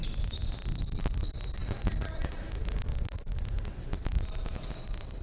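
Basketball game on a hardwood gym floor: sneakers squeaking in short high chirps amid a rapid run of thuds and knocks from the ball and players' feet, over a steady low rumble.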